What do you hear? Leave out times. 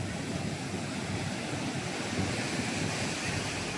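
Rough storm surf breaking, and foaming whitewater rushing up the sand, a steady rushing wash with no breaks.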